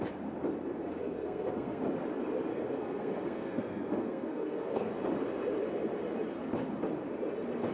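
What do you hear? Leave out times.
London Underground 1983 Tube Stock train running on the rails, its wheels clacking over rail joints. The rumble builds early on and stays strong.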